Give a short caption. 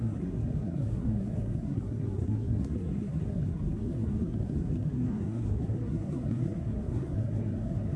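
Jet airliner's engines and rushing airflow heard from inside the passenger cabin during the climb after takeoff: a loud, steady rumble, with faint whining tones over it that come and go.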